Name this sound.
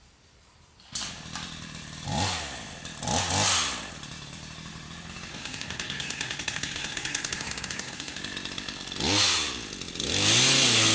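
chainsaw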